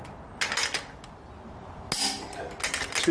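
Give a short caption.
Click-type torque wrench tightening head-stud nuts on a 7.3 IDI diesel's cylinder head.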